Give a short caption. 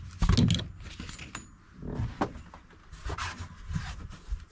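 Seat belt webbing and metal buckles being handled, and a thin hardboard sheet laid over the battery box under a bench, giving scattered clicks, knocks and scrapes.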